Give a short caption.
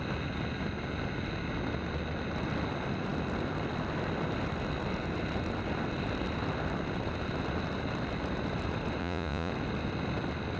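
Small radio-controlled model airplane's motor and propeller running steadily in flight, heard from a camera mounted on the plane: a steady high whine over a continuous rush of air.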